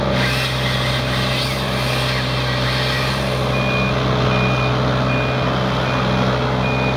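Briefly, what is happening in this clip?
Mini hydraulic excavator's diesel engine running steadily as the machine tracks along a row, its travel alarm beeping over and over.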